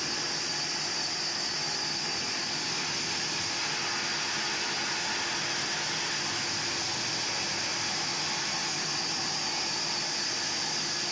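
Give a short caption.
Large vertical bandsaw running steadily while its blade cuts through firewood logs: a loud, even machine noise with a high hiss that does not let up.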